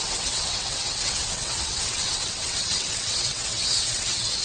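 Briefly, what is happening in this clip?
Outdoor field ambience.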